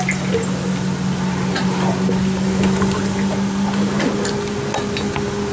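Rum trickling from a glass decanter into an opened coconut, with scattered small clicks and one sharp click just before five seconds in, over a steady low hum.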